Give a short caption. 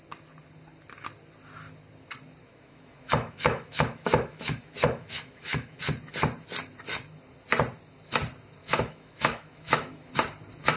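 Kitchen knife chopping a white root vegetable on a cutting board.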